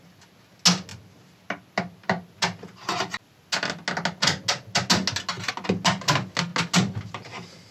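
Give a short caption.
Screwdriver prying the plastic front grille off an Altec Lansing AVS300 subwoofer cabinet.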